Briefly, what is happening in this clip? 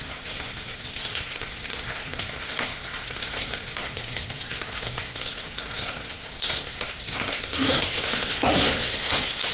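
Egg sizzling as it fries in an aluminium kadai, stirred with a spatula that scrapes and knocks against the pan.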